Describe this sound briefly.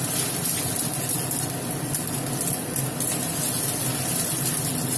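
Egg-and-cornflour-coated chicken pieces being dropped one by one into hot oil in a kadai and sizzling as they deep-fry.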